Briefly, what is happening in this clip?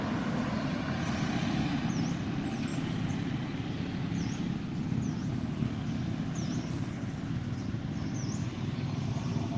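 Outdoor ambience with motor traffic.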